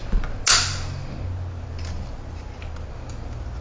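Plastic snaps of HDMI keystone couplers being pressed into a keystone wall plate: a sharp click right at the start and a louder snap under a second in, then faint small ticks of handling.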